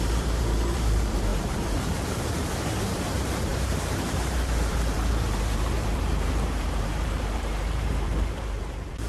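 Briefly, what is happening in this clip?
Long-tail boat's stern-mounted engine running steadily at speed, with the propeller wash and rushing water.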